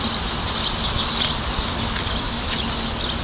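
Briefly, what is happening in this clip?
Forest birds chirping and singing in many short high calls throughout.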